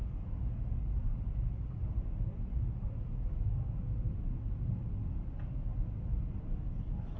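Steady low rumble in the cabin of a Boeing 777-300ER rolling on the ground, its engines running at low thrust.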